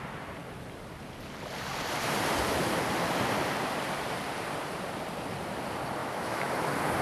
Jiayo, Ponso no Tao - In the beach
In the beach, Sound of the waves
Zoom H2n MS +XY
Lanyu Township, Taitung County, Taiwan